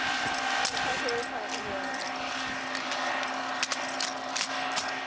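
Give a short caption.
An armed drill team's rifle drill.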